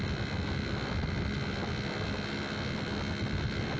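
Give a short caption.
Suzuki RC80 two-stroke motorcycle engine running steadily at cruising speed, with wind rushing over the microphone.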